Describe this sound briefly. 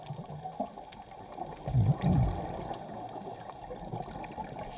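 Scuba diver exhaling through a regulator underwater.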